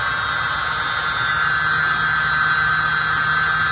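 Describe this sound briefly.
Tiny handheld electric leaf blower running steadily, a whir with an airy hiss as it blows wet acrylic paint outward into a bloom.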